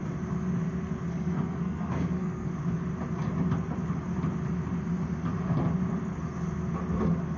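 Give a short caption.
Tata Hitachi hydraulic excavator's diesel engine running steadily while the machine digs, with a few scattered knocks of rock.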